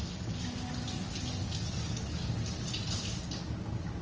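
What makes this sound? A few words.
boiling water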